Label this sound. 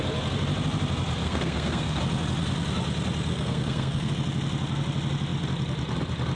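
car engine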